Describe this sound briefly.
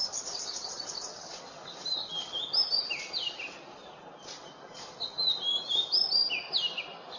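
Oriental magpie-robin (kacer) singing.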